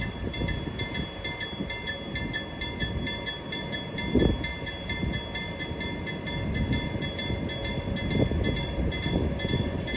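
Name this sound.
train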